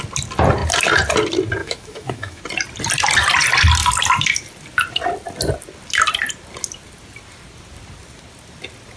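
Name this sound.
water splashing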